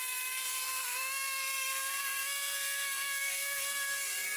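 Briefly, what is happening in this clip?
Small petrol engine of lawn-care equipment running at high revs, cutting very tall, overgrown grass.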